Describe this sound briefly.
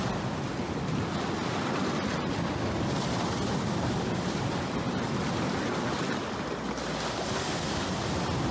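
Ocean surf.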